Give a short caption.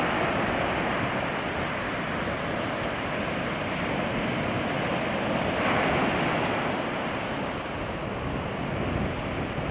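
Surf breaking on a sandy beach.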